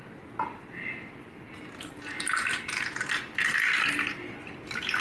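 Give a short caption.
Thin mango syrup poured from a steel bowl into a plastic ice-cream mould, trickling and splashing into the cells in four short spells.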